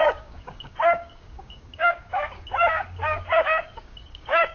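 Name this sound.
beagle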